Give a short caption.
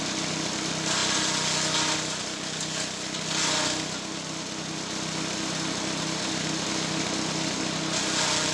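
Small engine driving a forage chopper, running steadily while rice straw and coconut fronds are fed through the blades.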